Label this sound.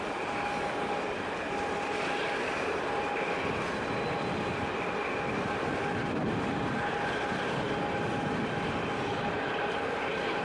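machinery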